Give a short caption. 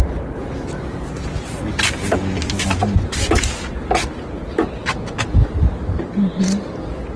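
Low, uneven rumble of wind on the phone's microphone.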